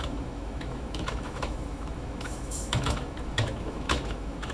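Typing on a computer keyboard: separate keystrokes at an uneven pace.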